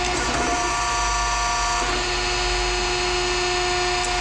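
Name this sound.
machine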